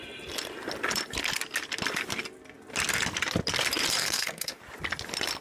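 Crash of toy trains: a run of clattering clicks and knocks as the engine and wagons collide and tumble, with a louder rattling rush about two and a half to four and a half seconds in.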